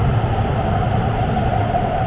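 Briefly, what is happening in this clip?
Metro train running, a steady low rumble with a whine above it, slowly growing quieter.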